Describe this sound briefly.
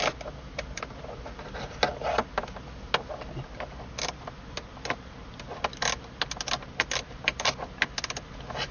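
Irregular metallic clicks and clinks of a hand tool and bolts as the bolts holding a car's dashboard trim panel are worked loose and taken out.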